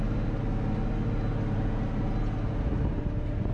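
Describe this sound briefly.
SAME Titan 190 tractor's diesel engine pulling a plough under load. It is first heard from inside the cab as a low, steady drone.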